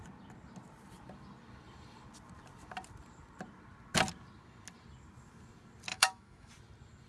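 Needle-nose pliers working wire spade connectors off the terminals of an RV rooftop air conditioner's capacitor: several short, sharp metallic clicks and clacks. The loudest comes about halfway through, with another near the end, over faint steady background noise.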